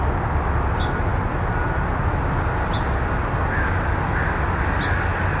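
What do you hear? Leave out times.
Steady outdoor background noise with a low rumble, and faint caw-like bird calls now and then.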